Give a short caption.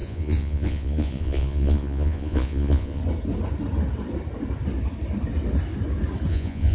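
Freight train's tank cars and covered hoppers rolling past close by: a steady low rumble with wheel clatter over the rail joints.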